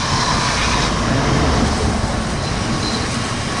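Pressure washer spraying a thin, hard jet of water onto concrete and the rear underside of a scooter, a steady hiss without pauses.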